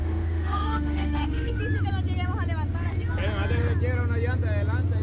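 Can-Am ATV engine running at a steady cruising pace while riding over a dirt track, a constant low drone.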